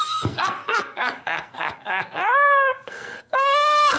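A man's hearty laughter: a quick run of short bursts, then two long, high-pitched whooping cries.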